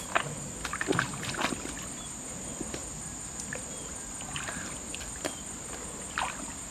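Hands sloshing and groping in shallow muddy stream water for snails: irregular small splashes and clicks. A steady high-pitched insect drone runs underneath.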